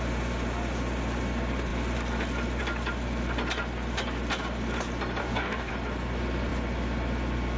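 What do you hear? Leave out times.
A small engine running steadily close by.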